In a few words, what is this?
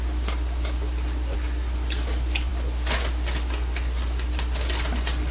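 eating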